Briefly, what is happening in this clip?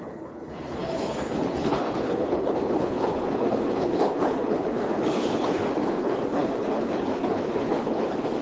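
A 115-series electric multiple unit pulling into a station: the rumble of its wheels on the rails with scattered clicks, loud as the cars pass close by and easing off as the train slows to a stop.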